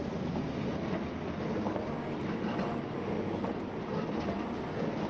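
Articulated Talgo passenger coaches passing close at speed: a steady loud rush and rumble of wheels on rail, with occasional clicks.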